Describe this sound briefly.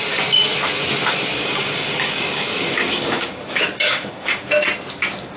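Close-up eating sounds from people chewing shrimp: wet chewing and lip smacks.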